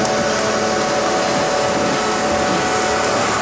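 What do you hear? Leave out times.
Steady mechanical hum and whir of cowshed machinery, with a few held tones over an even rushing noise.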